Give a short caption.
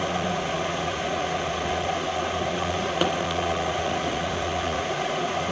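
Steady, even background hiss.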